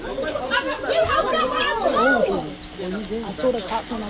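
Several people's voices talking over one another, too jumbled to make out words.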